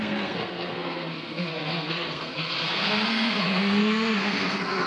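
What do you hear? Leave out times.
Rally car engine at full throttle, the revs climbing and dropping several times through gear changes as the car approaches.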